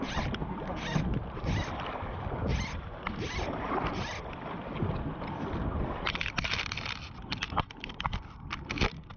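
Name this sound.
fly line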